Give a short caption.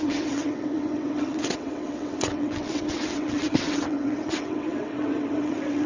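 A steady low hum with scattered sharp clicks.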